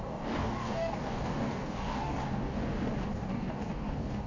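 Running noise of a Z 5600 double-deck electric multiple unit heard from inside the carriage at speed: a loud, steady rumble of wheels on rail, with a brief rush of hiss about half a second in.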